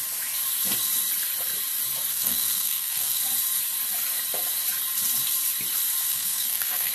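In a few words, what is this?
water tap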